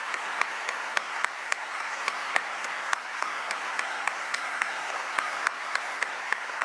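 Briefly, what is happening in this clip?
Sustained audience applause, a dense even clatter of many hands, with sharper single claps close to the microphone standing out through most of it.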